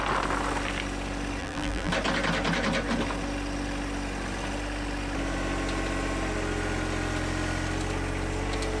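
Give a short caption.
John Deere 1025R sub-compact tractor's three-cylinder diesel engine running steadily.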